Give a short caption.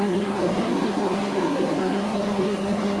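JR Kyushu KiHa 200 series diesel railcar pulling out under power: its diesel engine note steps up in pitch as it gathers speed, over wheel and rail noise.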